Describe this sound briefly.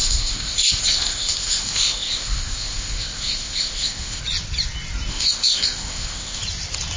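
Low rumble of wind on the microphone.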